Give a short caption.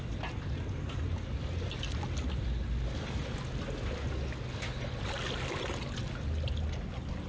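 Small waves sloshing against the pontoon boat's hull and swim ladder in shallow water, with wind rumbling on the microphone.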